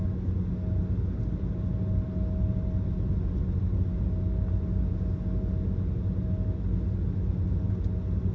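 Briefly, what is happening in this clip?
Cabin noise of an Embraer 170 taxiing: its GE CF34-8E turbofan engines running at idle as a steady low drone. A thin tone sits above the drone, repeatedly dropping out and coming back.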